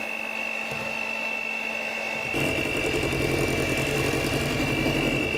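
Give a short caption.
Electric hand mixer running steadily with a high motor whine, its beaters churning butter, sugar and egg in a glass bowl.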